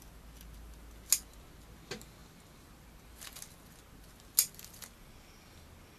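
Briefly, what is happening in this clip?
Bonsai scissors snipping shoots and leaves off a Korean hornbeam bonsai: several sharp single snips at uneven intervals.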